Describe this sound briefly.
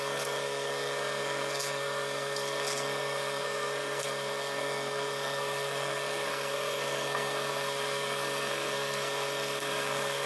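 Engine idling steadily, a drone with a whine held at one pitch throughout.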